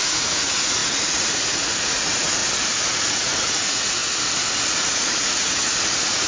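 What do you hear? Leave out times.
Air-powered canister spray gun hissing steadily as it sprays glue onto jute carpet padding.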